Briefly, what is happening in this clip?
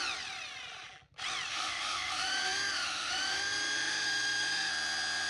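Bosch GBH 2-24DSE rotary hammer running free in chisel mode with no bit, its motor whine dipping and rising as the trigger is eased and squeezed.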